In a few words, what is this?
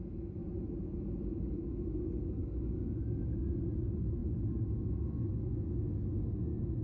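jet engine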